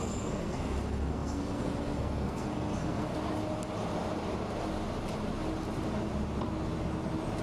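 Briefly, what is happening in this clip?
Double-decker bus engine running with a steady droning hum over traffic noise.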